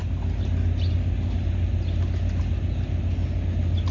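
A small engine running steadily with a low, even hum, with faint scattered ticks above it.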